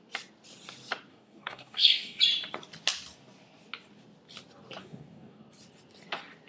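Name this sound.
budgerigar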